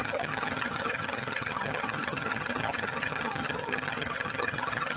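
Engine idling steadily with a fast, even low-pitched chugging, most likely the vehicle hauling the palm fruit trailer.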